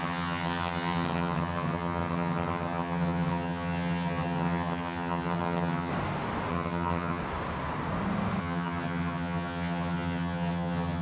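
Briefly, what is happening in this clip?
Road traffic on a busy street: a steady wash of tyre and road noise, with the engines of passing cars swelling and fading by turns.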